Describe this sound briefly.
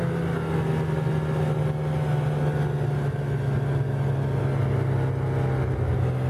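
Snowmobile engine running under way, heard from the rider's seat.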